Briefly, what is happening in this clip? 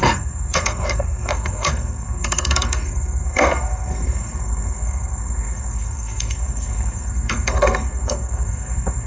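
Scattered sharp metal clicks and knocks of a ratchet and wrench working the crankshaft bolt on a Predator 212's torque converter driver.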